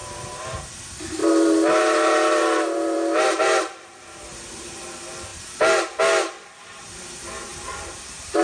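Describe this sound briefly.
Steam whistle of 2-10-0 steam locomotive No. 90 blowing the grade-crossing signal.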